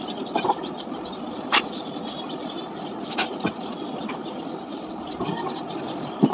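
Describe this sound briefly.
Scattered light knocks and clatter of small objects being picked up and set down on a wooden dressing table's shelves while it is dusted and wiped with a cloth, over a steady background hum.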